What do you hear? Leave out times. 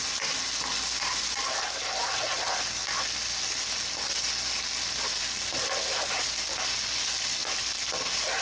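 Diced meat and frozen mixed vegetables sizzling in a hot wok while a spatula stirs them, with many short scrapes and taps of the spatula against the pan over the steady sizzle.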